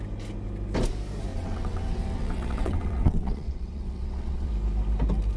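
Car engine idling steadily, heard from inside the cabin, with two sharp knocks about a half and three seconds in.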